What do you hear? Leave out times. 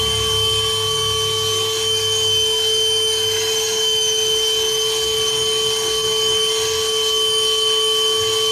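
Wet/dry shop vacuum switched on.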